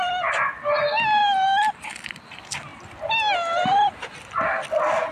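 A stray cat meowing over and over, three long drawn-out meows that bend in pitch, about two seconds apart: a cat asking for food.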